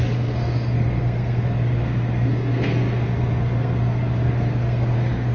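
Steady low mechanical hum with a hiss of background noise, typical of a building's air handling. Two faint clicks sound, one about a third of half a second in and one about two and a half seconds in.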